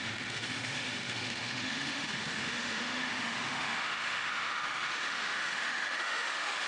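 Modified-class pulling tractor's engines running under load as the tractor starts its pull. The sound grows steadily louder, its low rumble giving way to a higher rushing whine in the second half.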